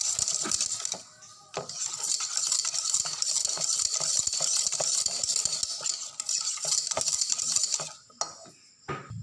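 Wire whisk beating thin martabak batter in a bowl: fast, continuous scraping and clicking of the wires against the bowl, with a brief pause about a second in, and the whisking stops about seven and a half seconds in.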